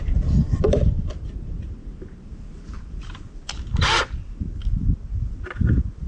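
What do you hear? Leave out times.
Wooden pieces handled with a few knocks, one sharp knock the loudest.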